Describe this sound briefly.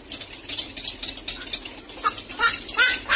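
Egret chicks in the nest giving quick clicking chatter.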